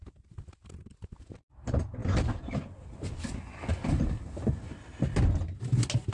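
Irregular knocks and clattering of things being handled, with a single loud thump a little past halfway.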